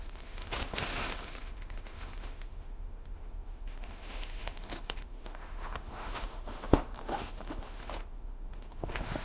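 Plastic film and paper wrapping crinkling and tearing as a rolled canvas is unwrapped by hand, in a string of uneven rustles. A sharp knock comes about six and a half seconds in and a smaller one near the end.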